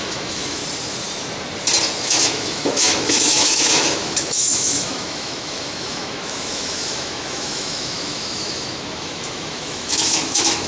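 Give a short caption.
XLC 2D CNC wire bending machine working through its feed-and-bend cycles.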